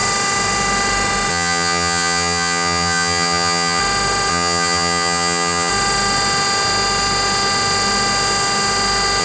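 Computerized Brinell hardness tester humming steadily, a high whine of evenly spaced tones, while it holds a 3000 kgf load on its 10 mm steel ball indenter during the dwell.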